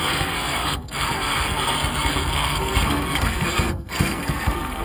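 Electric winch running as it drags a large pine log up into a pickup's bed, the log scraping as it comes. The noise breaks off briefly twice, about a second in and about four seconds in.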